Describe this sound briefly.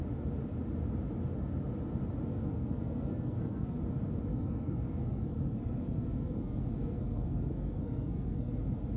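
Airbus A319 cabin noise at a window seat over the wing during the descent on approach to landing: the engines and rushing air make a steady low rumble with a faint hum.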